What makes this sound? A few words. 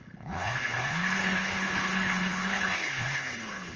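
chainsaw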